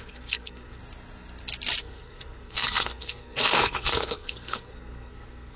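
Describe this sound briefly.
Plastic wrapper of a 2010 Bowman baseball card pack being torn open and crinkled by hand.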